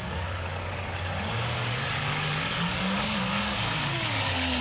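No-prep drag cars making a pass down the strip at full throttle: loud engines whose pitch climbs steadily as they accelerate, with one engine's note dropping away near the end.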